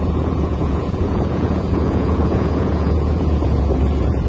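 Wind blowing across the microphone on a patrol boat under way, over a steady low drone and the rush of water from the moving boat.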